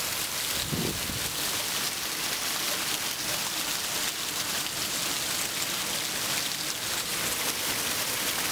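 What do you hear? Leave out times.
Torrential rain pouring down, a steady, dense hiss throughout.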